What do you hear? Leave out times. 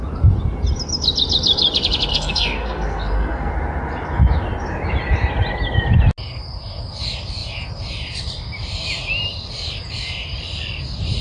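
Birds chirping and crickets trilling steadily outdoors.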